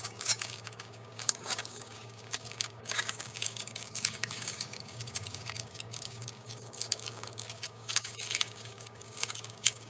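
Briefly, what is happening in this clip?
Aluminium foil crinkling and tearing as foil-wrapped eggs are opened by hand, in an irregular crackle with a few sharper clicks.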